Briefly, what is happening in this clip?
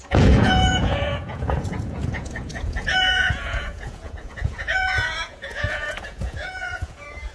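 Chickens and a rooster calling repeatedly, a string of short pitched calls.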